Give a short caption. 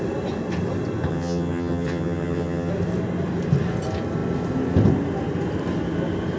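São Paulo Metro Line 4 train running through a tunnel, heard from on board: a whine rising in pitch as it gathers speed.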